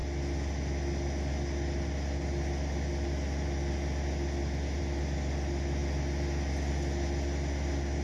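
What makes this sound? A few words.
crane engine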